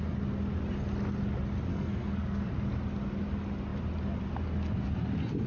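Steady low hum of a running machine, holding one pitch.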